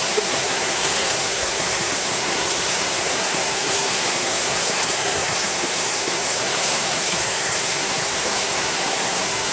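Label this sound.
stream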